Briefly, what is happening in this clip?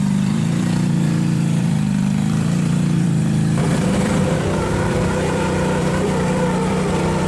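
Rock buggy engine revved hard and held at high revs as it claws up a steep sandstone ledge, with poor traction.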